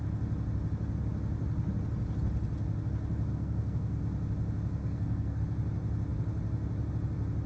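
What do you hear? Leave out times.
Semi-truck's diesel engine running at highway cruise with tyre and road noise: a continuous low drone with a steady hum.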